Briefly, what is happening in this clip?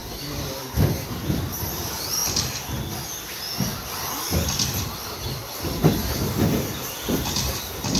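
Several electric RC stadium trucks with 13.5-turn brushless motors racing on a carpet track: motors whining up and down in pitch as they accelerate and brake, with frequent sharp knocks and clatters.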